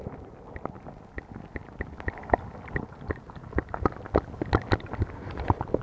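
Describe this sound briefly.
Underwater sound of a stony river.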